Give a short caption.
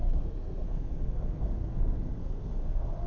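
Inside an R179 subway car in motion: loud, steady rumble of the train's wheels on the rails and its running gear, with no let-up.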